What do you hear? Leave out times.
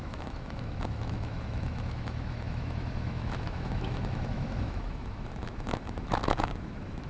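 Wind and road noise from a vehicle moving through city traffic.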